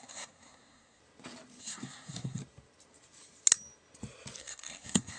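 A mailed package being opened by hand: rustling and cutting, with a few sharp clicks, the loudest about three and a half seconds in and another about a second and a half later.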